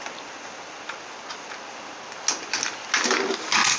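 Light plastic clicks and taps from hands handling a toy RC car's plastic chassis. A scatter of clicks starts about two and a half seconds in, the loudest a pair of clicks about three and a half seconds in.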